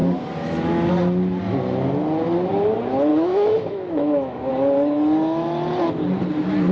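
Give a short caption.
Sports car engines revved hard in a tunnel.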